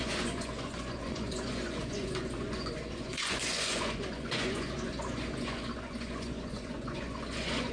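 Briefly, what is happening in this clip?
Water trickling and dripping in a small aquarium, faint and steady.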